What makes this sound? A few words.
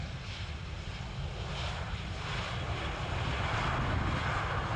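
jet engine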